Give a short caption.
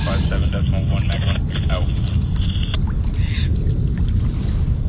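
Steady wind rumble on the camera microphone on open water.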